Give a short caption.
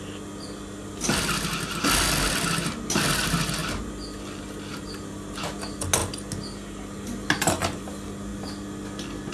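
Industrial sewing machine stitching a shirt collar in four short runs.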